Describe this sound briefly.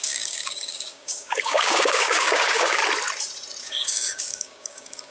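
A hooked fish thrashing and splashing at the water's surface while being played on a rod: several rushing splashes.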